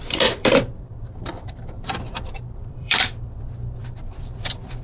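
Hand tools knocking and clicking on wood: two sharp knocks near the start, the loudest one about three seconds in, and lighter clicks between, over a low steady hum.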